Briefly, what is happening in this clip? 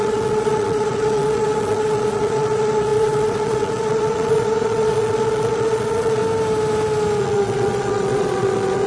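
Drone's electric motors and propellers running steadily close to the onboard camera in flight: one strong, even hum with overtones.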